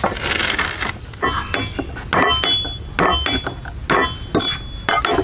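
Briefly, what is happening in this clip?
A broad kitchen knife striking a thick wooden chopping block while working garlic cloves: a dozen or so sharp knocks, several with a short metallic ring.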